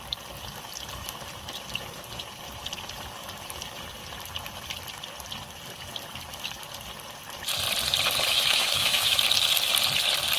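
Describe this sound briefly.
Chicken pieces deep-frying in hot oil in a wok, a steady dense sizzle.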